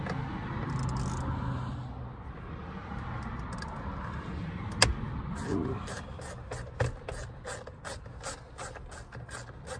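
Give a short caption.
Hand tool working T30 Torx screws out of the side of a Toyota Tundra steering wheel to free the airbag.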